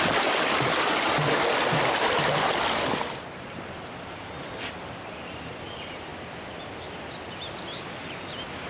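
Creek water rushing, a steady hiss, with a few soft thumps, until it cuts off about three seconds in. After that, quiet outdoor background with a few faint bird chirps.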